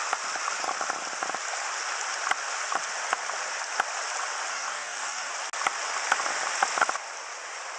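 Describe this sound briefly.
Shallow mountain stream rushing steadily over rocks close by, with scattered faint ticks.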